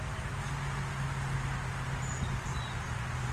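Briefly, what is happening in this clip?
Steady low outdoor rumble with faint, scattered bird chirps.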